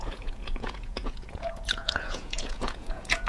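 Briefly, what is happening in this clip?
Close-miked chewing, biting and wet mouth sounds of a person eating raw lobster meat, with many small irregular clicks and crunches and no break.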